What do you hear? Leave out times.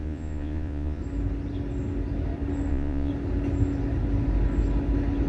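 Freight locomotive approaching slowly along the track, its engine rumble growing steadily louder.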